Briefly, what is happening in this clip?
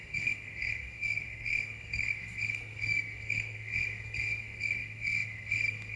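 Cricket chirping.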